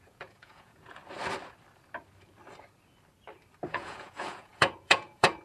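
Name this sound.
hammer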